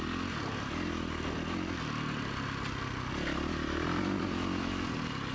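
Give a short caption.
A vehicle engine running steadily while driven over rough ground, with some clatter.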